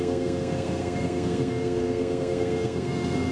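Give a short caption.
Cabin noise of a Boeing 717-200 climbing after takeoff: its rear-mounted Rolls-Royce BR715 turbofans at climb power, heard from inside the cabin as a steady, even rumble with a hum of several held tones and a faint high whistle over it.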